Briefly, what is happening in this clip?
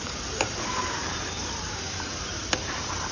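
Curd curry simmering in a kadhai on a gas stove as a ladle stirs it.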